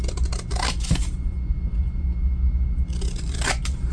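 Scissors snipping through thin cardstock, with a few short cuts in about the first second, then another brief click near the end.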